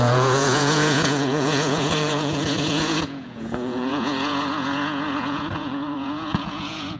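Off-road desert race car passing at speed, its engine held at high revs with a note that wavers up and down. About halfway through the sound drops sharply and the engine runs on more quietly as the car moves away in its dust.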